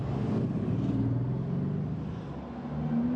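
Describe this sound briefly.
Sports car engine revving and accelerating, its pitch climbing in repeated steps as if going up through the gears.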